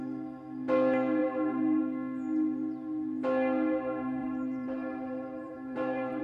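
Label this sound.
bell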